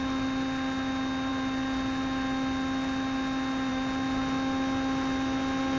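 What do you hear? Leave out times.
Model airplane's motor and propeller running steadily in flight, picked up by a camera mounted on the plane.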